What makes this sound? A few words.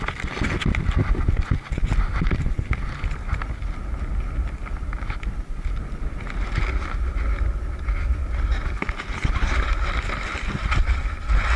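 wind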